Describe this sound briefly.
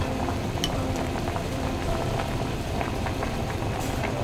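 Broth and beef marinade juices boiling hard in a stainless steel saucepan, a steady bubbling; the boil drives off the alcohol of the wine in the marinade.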